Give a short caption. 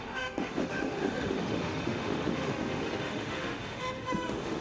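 Aerial fireworks crackling and popping without a break.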